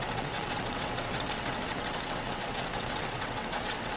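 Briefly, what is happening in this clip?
LeBlond 1610 Servo Shift heavy-duty engine lathe running under power, its geared headstock driving the spindle and 15-inch four-jaw chuck: a steady machine noise with a low hum and a higher steady tone.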